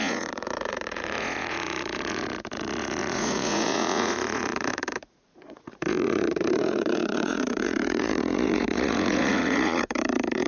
Sound effects > Objects / House appliances
The sound of a zipper lock. Recorded on Tascam Portacapture X8. Please write in the comments where you plan to use this sound. Don't forget to put five stars in the rating.
clothes, closure, buckle, bag, suitcase, fastening, whack, fastener, lock, zip, fly, clasp, zipper, crack